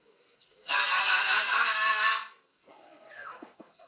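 Green-winged macaw saying 'hallå' (hello) over and over as fast as he can in a light voice, one loud run of about a second and a half, followed by a quieter call that falls in pitch.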